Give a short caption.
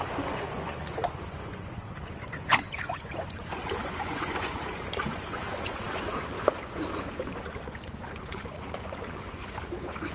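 Sea water lapping and sloshing against a rock with people standing in it, with a few sharp clicks as shells are knocked and pried off the rock.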